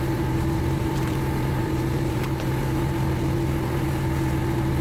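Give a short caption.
Van-mounted pressure washer's engine running steadily.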